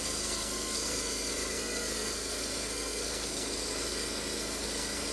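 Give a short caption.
Portable band sawmill's engine running steadily under load while the band blade cuts lengthwise through a tulip poplar log as the sawhead feeds slowly along it.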